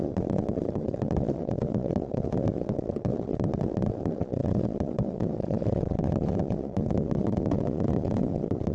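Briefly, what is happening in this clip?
Aerial fireworks display firing a dense, continuous barrage: launches and shell bursts bang in rapid, overlapping succession with no pause.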